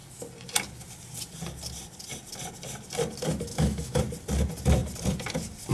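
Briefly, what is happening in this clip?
Gloved hands working on an oil burner's motor and pump assembly: irregular rubbing and scraping with scattered small metallic clicks and knocks.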